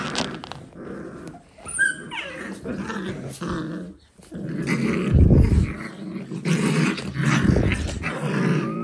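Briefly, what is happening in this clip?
Dalmatian puppies play-growling and yapping as they tussle over a chew toy, with a few short whines and several dull thumps.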